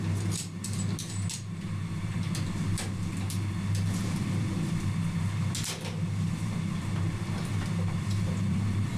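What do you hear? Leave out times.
A steady low mechanical hum throughout, with scattered clicks and light scrapes of wires and a metal conduit fitting being handled.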